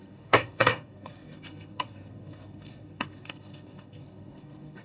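Hands rubbing and pressing seasoning into raw pork chops on a wooden board: two sharp knocks about half a second in, then a few lighter taps and soft rubbing.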